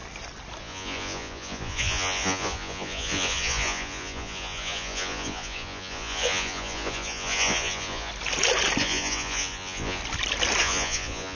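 Small waves lapping faintly on a pebbly reservoir shore, soft washes that swell and fade every second or two, with a few small clicks from stones.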